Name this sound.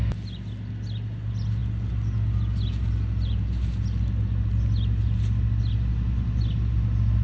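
traffic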